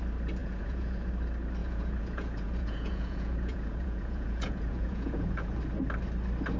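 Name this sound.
car engine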